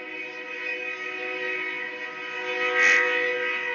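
Locomotive multi-chime air horn sounding one long held blast, a steady chord of several tones. A short sharp noise cuts across it about three seconds in.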